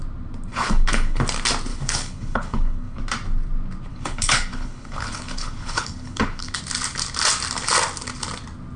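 Trading-card pack wrappers crinkling and tearing as packs are handled and ripped open by hand: a run of irregular rustles and rips, loudest about halfway through and again near the end.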